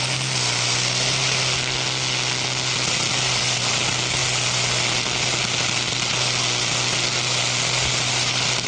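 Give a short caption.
Husqvarna 325iLK battery string trimmer spinning square .080 trimmer line at a steady high speed while edging grass along a concrete sidewalk: a constant whirring hum with a dense hiss of cut grass and line striking the pavement edge.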